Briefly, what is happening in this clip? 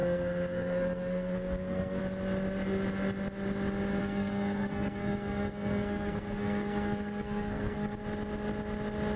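Honda Hornet 600's inline-four engine pulling at highway speed, its note climbing slowly as the bike gathers speed. Wind rushes over the chin-mounted camera throughout.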